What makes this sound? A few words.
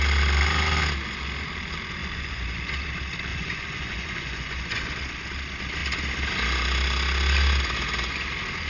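go-kart engine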